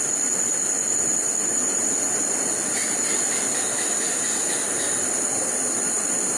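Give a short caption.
Crickets trilling steadily in high, even tones over a continuous low, rough roaring of howler monkeys.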